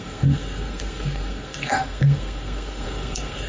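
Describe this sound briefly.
Spatula folding a creamy cheesecake batter in a glass bowl: about six soft, dull knocks as it strokes through the mix and against the bowl.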